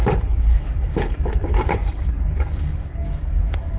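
Handling noises from unpacking a potted succulent: a few sharp knocks and rustles, the loudest about a third of a second in, over a steady low hum.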